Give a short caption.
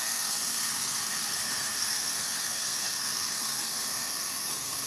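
8000 PSI waterjet cutting fibreglass duct liner.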